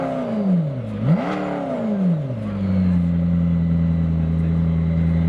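McLaren P1 GTR's twin-turbo V8 idling, blipped twice in quick succession: the pitch rises and falls back with each rev, the second a little higher than the first, then it settles into a steady idle.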